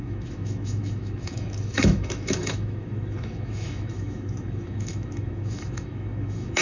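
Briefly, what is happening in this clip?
Plastic spice shaker of onion powder shaken over raw meat: a run of light, irregular rattling ticks.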